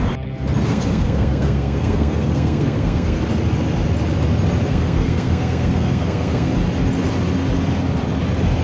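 Steady ride noise inside a moving city bus: engine rumble mixed with road and rattling noise, dipping briefly under half a second in.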